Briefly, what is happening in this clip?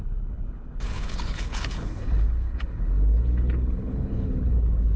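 Car driving along a road, heard from inside the vehicle: a steady rumble of engine and tyres.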